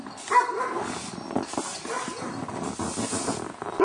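Sled dogs (huskies) barking in their dog yard; a string of loud, quick barks starts near the end.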